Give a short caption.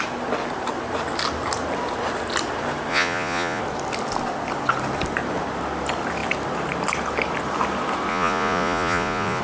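Close-miked eating: a person chewing and biting into fried chicken covered in chili sambal, with many sharp little crunches and wet clicks scattered throughout. A faint steady hum sits underneath.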